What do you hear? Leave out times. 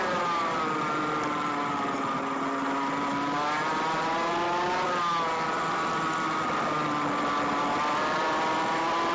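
Rotax Max kart engine, a 125cc single-cylinder two-stroke, at racing speed, recorded close up from a phone mounted on the kart. Its revs fall as the kart slows into corners and climb again on the straights, several times over.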